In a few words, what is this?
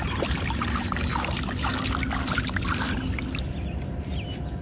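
red-winged blackbird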